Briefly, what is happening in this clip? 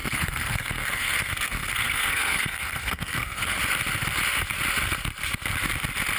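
Telemark ski running fast over snow, heard from a camera mounted on the ski: a steady rushing, chattering scrape with heavy wind on the microphone.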